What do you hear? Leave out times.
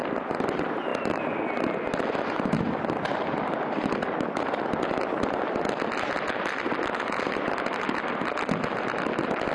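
Fireworks and firecrackers going off all over a city at once: a dense, unbroken crackle of countless overlapping bangs.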